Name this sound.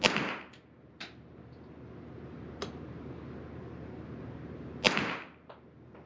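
rifle gunshot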